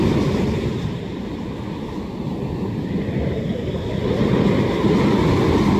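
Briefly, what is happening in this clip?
Sea surf breaking against rocks, the broken water pouring back down off them.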